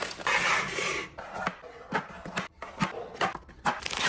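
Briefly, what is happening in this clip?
Dry snacks poured from crinkly bags into clear plastic storage containers, rattling and clattering as they land. Plastic containers and lids click and clack as they are handled and set down.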